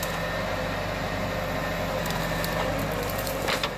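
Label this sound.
harvester head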